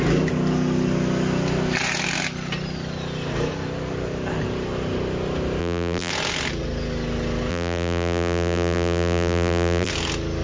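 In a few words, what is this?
impact wrench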